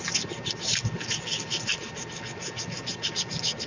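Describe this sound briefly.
Fingertips rubbing a sticker down onto a kraft-paper bubble mailer.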